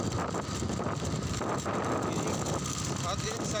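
Wind buffeting the microphone of a camera mounted on a moving motorcycle. The motorcycle's engine and the surrounding road traffic run steadily underneath.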